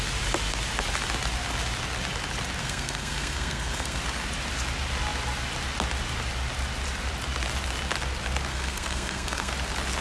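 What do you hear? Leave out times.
Steady rain on a city street: an even hiss of rainfall with sharp ticks of single drops at irregular intervals, over a low rumble.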